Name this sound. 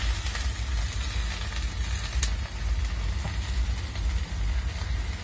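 stir-fry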